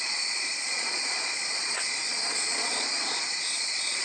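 Steady chirring of night insects with faint, repeated whooshes of burning fire-staff wicks swinging through the air. One sharp click about two seconds in.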